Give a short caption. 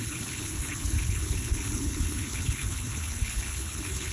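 Steady outdoor background hiss.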